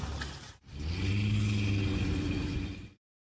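Engine running with a low, steady hum that cuts off abruptly about half a second in, then another engine passage that swells a little and eases off before stopping suddenly.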